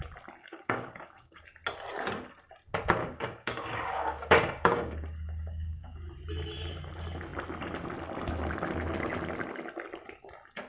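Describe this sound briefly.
A spatula knocking against a metal kadai and stirring through thick potato-and-chhena curry.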